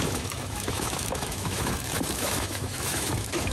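Hands rummaging through rubbish in a dumpster: plastic packaging and bags rustling, with irregular knocks and clatters as items are shifted, the sharpest one just after the start.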